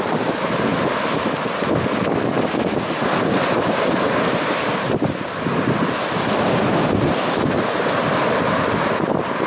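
Lake Superior waves breaking and washing on a rocky, pebbly shore, a continuous surf noise, with wind buffeting the microphone.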